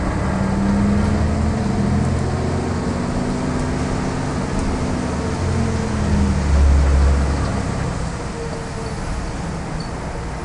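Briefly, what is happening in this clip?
Drivetrain of a New Flyer DE60LFR diesel-electric hybrid articulated bus with an Allison EP50 hybrid drive, heard from inside the moving bus.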